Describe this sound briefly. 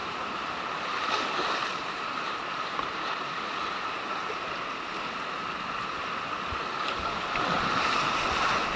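Rushing, crashing whitewater of a creek at high flood flow, heard up close from a kayak running big standing waves, with splashes of paddle strokes and water striking the camera.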